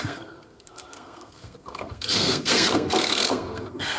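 Cordless drill driving a screw into the stair timber in one burst a little over two seconds in, after a near-quiet pause; a click near the start.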